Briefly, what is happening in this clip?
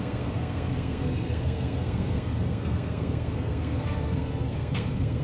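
Interior sound of a Mercedes-Benz Citaro O530 single-decker bus, whose drivetrain includes a 6-speed ZF Ecomat automatic gearbox: a steady low rumble of engine and road with a few brief rattles.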